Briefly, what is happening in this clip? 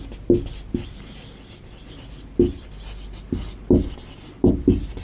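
Whiteboard marker writing a line of text: an irregular run of short strokes and taps of the felt tip on the board, with faint squeaks.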